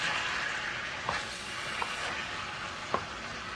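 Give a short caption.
Chicken, broccoli and yellow pepper sizzling in a hot wok as a wooden spoon stirs and scrapes them.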